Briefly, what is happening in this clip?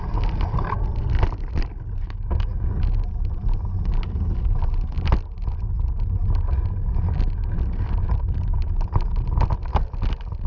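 Mountain bike rolling over a bumpy dirt trail, with many sharp knocks and rattles over a low rumble.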